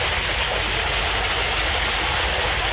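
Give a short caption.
A steady, even rushing outdoor noise with a low rumble underneath, holding level throughout.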